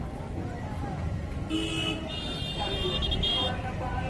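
Vehicle horn honking twice, a short high-pitched blast followed by a longer one of about a second and a half, over the murmur of a street crowd's voices.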